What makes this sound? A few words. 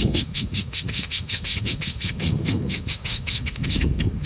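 grackle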